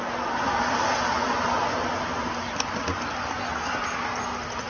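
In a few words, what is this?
ambient noise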